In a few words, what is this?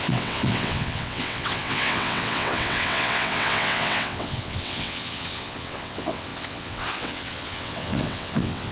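garden hose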